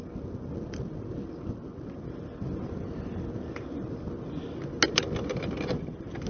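Wind buffeting the microphone of a bike-mounted action camera while cycling, heard as a steady low rumble mixed with road and tyre noise. A few sharp clicks or rattles come about four and a half seconds in and again near the end.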